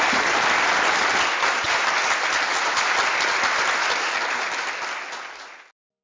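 Audience applauding after a talk, a dense patter of clapping that fades out and stops about six seconds in. A short click comes at the very end.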